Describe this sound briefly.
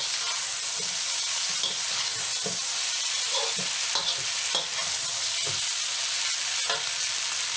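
Rice noodles sizzling in a hot wok as they are tossed and stirred with a metal slotted spatula, with a steady hiss and scattered sharp clicks and scrapes of the spatula against the pan.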